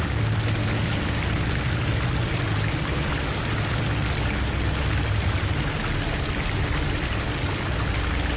Nangang District, Taipei - In the park
Fountains and motor noise, Rode NT4+Zoom H4n